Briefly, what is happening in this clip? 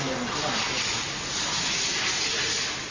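Loud hiss that swells and fades.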